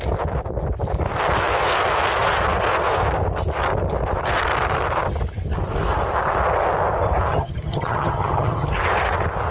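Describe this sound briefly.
Strong wind buffeting the microphone.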